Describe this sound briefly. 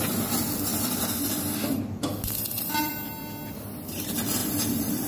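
CNC laser cutting machine cutting sheet metal: a steady hiss of the cutting gas and sparks.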